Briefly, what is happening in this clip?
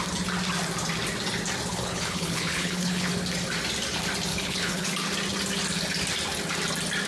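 Steady low hum with an even hiss like running water inside a concrete tunnel.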